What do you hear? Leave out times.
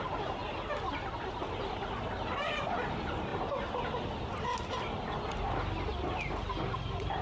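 Chickens clucking, with short scattered calls over a steady outdoor background.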